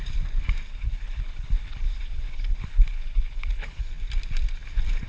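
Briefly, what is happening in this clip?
Mountain bike riding fast down a leafy dirt singletrack: a steady low rumble of the tyres and wind buffeting the microphone, with scattered clicks and rattles from the bike over bumps.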